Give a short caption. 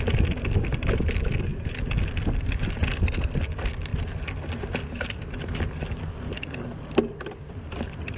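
Mountain bike rolling along a dirt trail: steady tyre noise and low rumble, with many small clicks and rattles from the bike going over rough ground.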